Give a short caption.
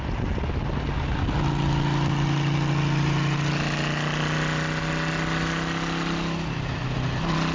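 Royal Enfield Musket V-twin 1000 motorcycle engine running on the move, its pitch shifting up and down in steps.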